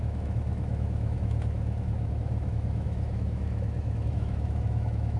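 Single-engine piston airplane's engine and propeller running steadily at low taxi power, heard from inside the cockpit as a loud, even drone.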